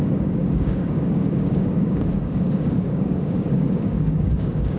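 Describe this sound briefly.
Cabin of an Airbus A320-200 taxiing: a steady low hum and rumble from the jet engines and rolling gear.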